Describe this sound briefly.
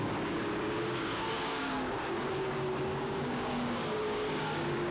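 A field of modified race cars running laps on an oval track, several engines revving up and down together.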